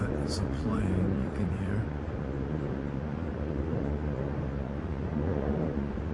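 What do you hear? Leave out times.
City street ambience at night: a steady low rumble of traffic.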